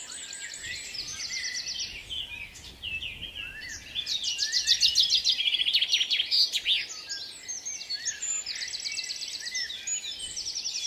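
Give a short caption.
Birdsong ambience: songbirds chirping and trilling.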